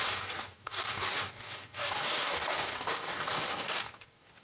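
Gift wrapping crinkling and rustling by hand in several bursts as the next item is unwrapped, dying down near the end.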